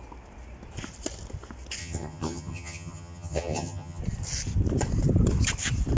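Tennis ball struck by a racket on a serve on a clay court: a sharp pop about two-thirds of the way in, another sharp hit near the end, with scattered small clicks and footsteps on clay. Low background noise grows louder in the second half.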